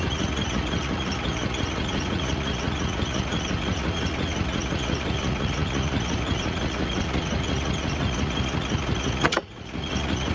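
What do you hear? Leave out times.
Fishing boat's engine running steadily with a fast, even chug.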